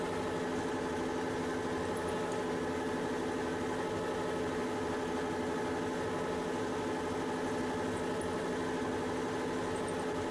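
Metal lathe running steadily at 850 rpm, its geared headstock giving an even hum made of many tones, while a 6 mm drill is fed by hand from the tailstock into the spinning workpiece.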